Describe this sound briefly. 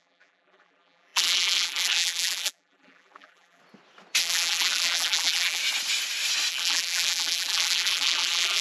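Compressed air from an air-compressor blow gun hissing as it blasts sawdust and diesel out of a chainsaw's casing and cooling vents.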